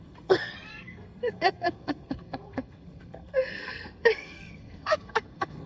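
A person laughing in rapid short bursts, beginning with a high, wavering squeal about half a second in.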